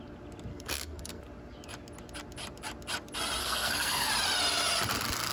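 Milwaukee cordless drill boring a pilot hole for a screw into a wooden frame behind wire mesh: a few light clicks, then from about halfway through the motor runs under load, its pitch rising and then dipping.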